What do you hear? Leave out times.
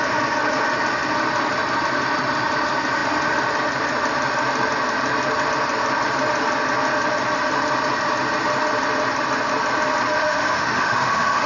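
Grain flour mill (atta chakki grinder) and its drive running, a steady mechanical hum with a droning pitch.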